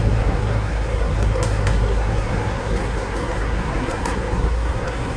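A stick-welding electrode scratching and tapping on a steel workpiece, making scattered sharp clicks without settling into a steady arc: at 83 amps with a 2.5 mm rod the arc will not strike and melt properly. A steady machine hum runs underneath.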